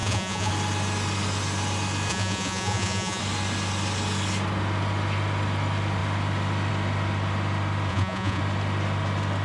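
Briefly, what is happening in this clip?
GM Detroit Diesel 4-71, a supercharged four-cylinder two-stroke diesel, running steadily as it drives a Frick sawmill's circular saw.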